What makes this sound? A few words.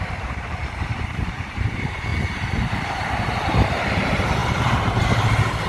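car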